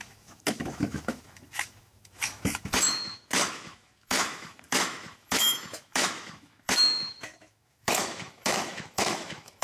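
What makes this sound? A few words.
gunshots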